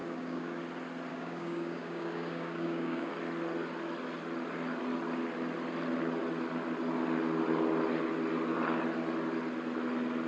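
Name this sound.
engine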